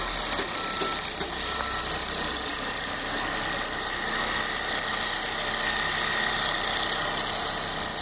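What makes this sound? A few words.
construction machinery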